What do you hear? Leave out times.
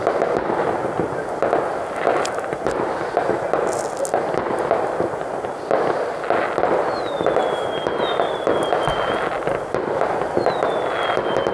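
Distant fireworks display.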